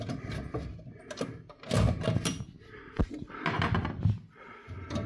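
Scattered clicks, knocks and rattles of hands working at a PC case's metal PCIe slot brackets and an expansion card, trying to get the card back out. The loudest knock comes about two seconds in, and a sharp click follows a little over a second later.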